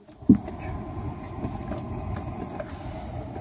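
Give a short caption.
A car engine with a blown head gasket being started.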